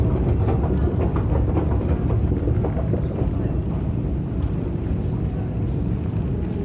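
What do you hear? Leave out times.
Underground station escalator running.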